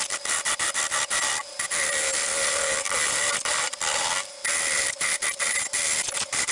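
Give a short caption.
Bowl gouge cutting a spinning pine and plywood bowl blank on a wood lathe: a continuous rasping, scraping hiss of wood being cut, broken by short gaps as the tool eases off.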